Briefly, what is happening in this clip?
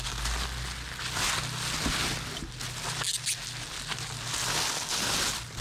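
Packing material rustling and crinkling in irregular bursts as items are unwrapped from a box, over a steady low hum.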